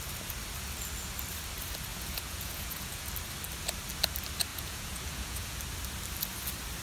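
Cat chewing a whole raw river fish, crunching through it: scattered sharp crackling clicks at an uneven pace, a few louder ones about four seconds in.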